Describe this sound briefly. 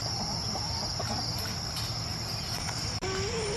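Insects trilling steadily in a high, continuous drone.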